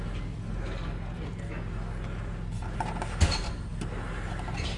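Steady low electrical hum from a vintage Philips console stereo with the record no longer playing, broken by a few light clicks and one sharper knock about three and a half seconds in as the turntable is handled.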